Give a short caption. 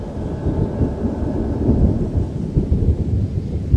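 Rolling thunder.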